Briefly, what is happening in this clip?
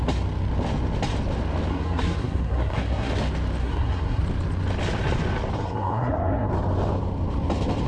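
Plow truck running steadily with a strong low rumble and hum, with scattered knocks and rattles through it.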